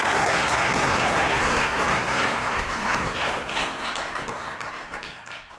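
Audience applauding, a dense patter of many hands clapping that fades out steadily and ends in silence near the end.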